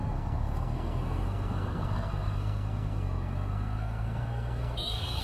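Kawasaki Ninja 1000's inline-four engine running steadily while riding at low speed. A brief shrill, high-pitched sound cuts in about four and a half seconds in.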